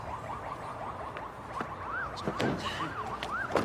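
A siren sounding in quick rising-and-falling sweeps, a few a second, growing louder in the second half.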